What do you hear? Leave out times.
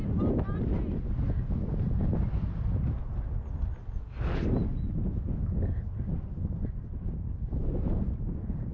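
Wind buffeting a helmet-mounted microphone in a steady low rumble, with a few faint distant voices now and then.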